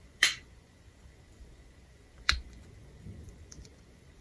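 Plastic LEGO bricks clicking as they are pressed together by hand: two sharp clicks about two seconds apart, with faint small ticks of the pieces being handled between them.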